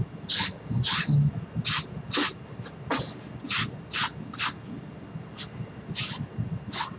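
Brush swishing across a canvas in short blending strokes through wet oil paint, about two strokes a second.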